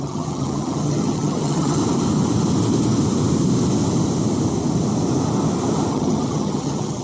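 Sea surf: waves breaking on a beach, a rushing noise that builds about half a second in, peaks midway, and eases off as the foam washes up the sand.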